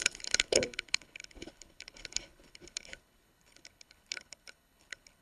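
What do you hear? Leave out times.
Irregular sharp clicks and wet patter from a freshly caught squid on its jig being handled over rocks.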